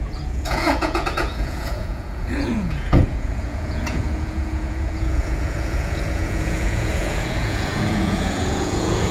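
An SUV's engine starting and running steadily as the vehicle pulls away, its note slowly rising. A sharp click comes at the start and a loud knock about three seconds in.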